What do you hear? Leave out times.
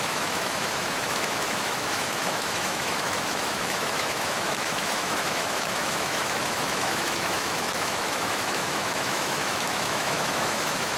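Steady rain falling on surfaces: an even, unbroken patter of drops that keeps the same level throughout.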